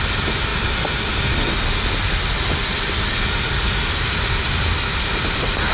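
Steady flight-deck background noise of an Airbus A330-200 rolling slowly onto the runway with its engines at idle: a low rumble under a faint, even hiss.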